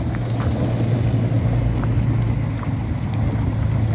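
A car engine running steadily, a low even hum.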